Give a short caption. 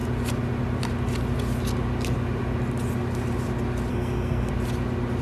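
Baseball cards flipped through by hand, one card slid off the stack after another: soft scattered clicks and slides of card stock.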